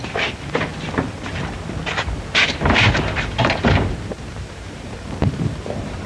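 A string of irregular knocks and thuds from a group of people moving about, thickest about two and a half to four seconds in, with one sharp knock near the end, over a steady hiss from an old film soundtrack.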